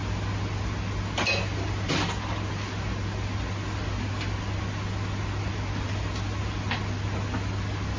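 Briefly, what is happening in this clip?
A steady low machine hum, with a few brief sharp knocks scattered through it.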